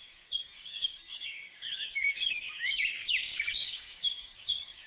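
A recording of songbirds: several birds chirping and singing at once, a busy chorus of short high chirps and trills that starts abruptly and keeps going without a break.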